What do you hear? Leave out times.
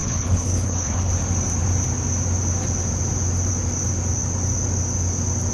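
Steady high-pitched insect chorus, a cricket-like trill held at one pitch without a break, over a low steady hum.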